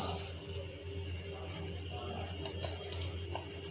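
A steady, high-pitched, evenly pulsing insect trill, with a few faint soft taps as cucumber slices are set on the burgers.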